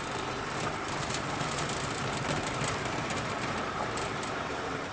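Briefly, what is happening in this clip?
A crashed drone lying upside down with its motors and propellers still spinning, running at a steady whine.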